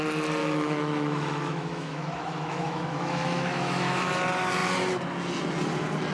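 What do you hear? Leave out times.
Several race cars' engines running laps on a short paved oval.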